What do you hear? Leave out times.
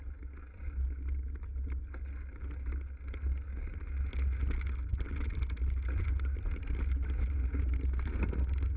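Mountain bike riding a rough, leaf-covered dirt trail, heard through a GoPro's microphone: a heavy rumble of wind and motion against the mic.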